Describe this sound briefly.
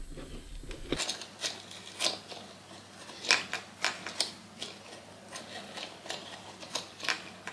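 Hand-cranked wooden bird automaton running.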